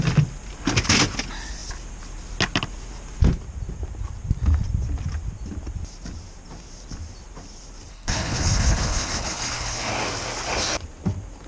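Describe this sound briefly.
Clicks, knocks and clunks of a motorhome's side locker door being handled and someone climbing onto the motorhome roof.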